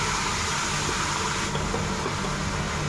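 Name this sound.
sizzling food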